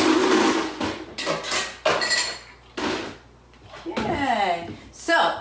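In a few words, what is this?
ice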